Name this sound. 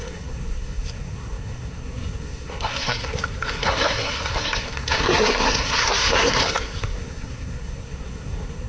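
fish splashing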